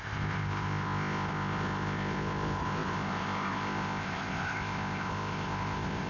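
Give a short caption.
Mahindra jeep engine running steadily at idle.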